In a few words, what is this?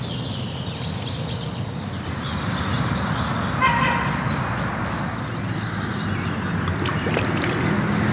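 birds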